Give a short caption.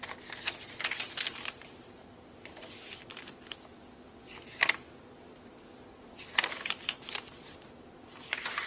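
Pages of a thick handmade paper junk journal being turned one after another: paper rustling and flapping, with a few sharp slaps as pages fall.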